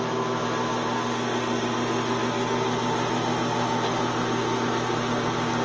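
Precision Matthews PM1236 geared-head metal lathe running at a steady speed, a constant hum with several fixed tones, as a finish reamer cuts a 6PPC chamber in a rifle barrel turning between centres.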